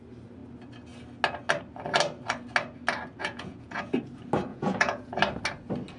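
A run of sharp metallic clicks, about three a second, from a wrench working the bolt that holds the crimp-on ground connector.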